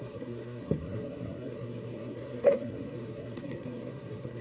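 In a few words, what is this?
card holder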